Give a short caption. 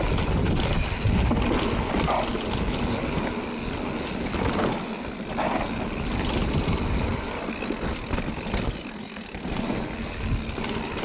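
Mountain bike ridden over rough trail: tyres on stony ground and the bike rattling.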